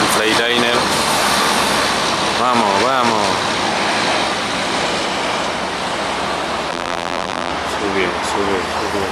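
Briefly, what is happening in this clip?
Freightliner semi-truck pulling a dump trailer passing close by.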